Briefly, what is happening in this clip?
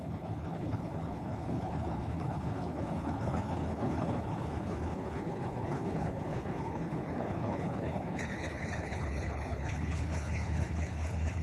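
Two diesel locomotives hauling a passenger train pass close by with their engines running, getting louder as they approach.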